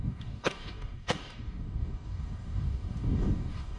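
Byrna SD CO2-powered launcher firing two sharp shots about two-thirds of a second apart, the balls striking a tree trunk and chipping off bark.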